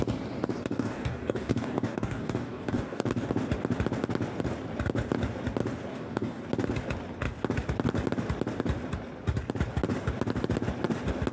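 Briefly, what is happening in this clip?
Aerial fireworks finale: shells bursting and crackling in a dense, unbroken barrage, bang after bang with no pause.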